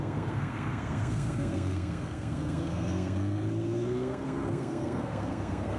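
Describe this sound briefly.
Several sports car engines revving and accelerating away one after another, the engine pitch climbing and dropping again and again. The sound breaks off abruptly a few times as one car gives way to the next.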